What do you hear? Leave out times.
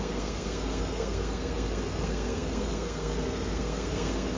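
A running treadmill's motor and belt, with the electric motors of Lego Technic cars whirring on the belt: a loud, steady mechanical hum.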